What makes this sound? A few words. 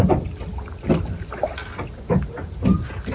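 lapping water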